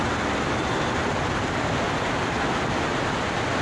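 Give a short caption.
Heavy rain falling as a steady hiss, with road traffic running on the wet road. A vehicle horn toots briefly late on.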